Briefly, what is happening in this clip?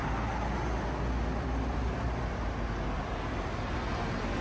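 City street traffic with a steady rumble of engines and tyres from passing cars and buses.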